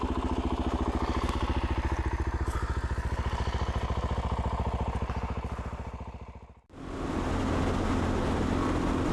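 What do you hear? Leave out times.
Suzuki DR-Z400SM's single-cylinder four-stroke engine running on tall 16/38 highway gearing.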